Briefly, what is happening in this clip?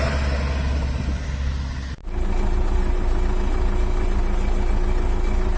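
Zetor tractor diesel engine running.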